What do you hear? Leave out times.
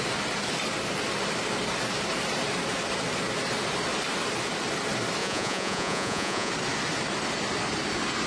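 Automatic cartoning machine on a packaging line running: a steady, dense mechanical clatter and hum from its chain conveyors and carton-loading stations.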